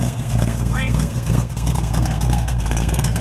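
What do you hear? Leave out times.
A 468 big-block Chevy V8 with a double-pumper Holley carburettor idling steadily, a low even note with no revving.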